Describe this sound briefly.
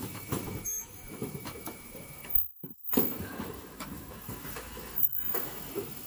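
Automatic N95 cup mask machine running: a steady clatter from its chain conveyor and stations.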